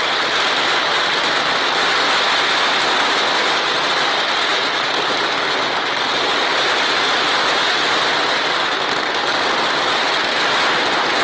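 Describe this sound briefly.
Ground fireworks going off in a dense, continuous barrage of crackling, the reports so close together that they merge into one steady loud noise without a pause.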